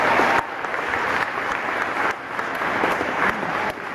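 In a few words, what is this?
applause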